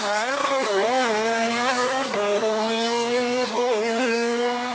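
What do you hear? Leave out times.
Sports prototype race car engine at full throttle, revving up through the gears and dropping in pitch as it brakes and downshifts for tight hairpins, over and over.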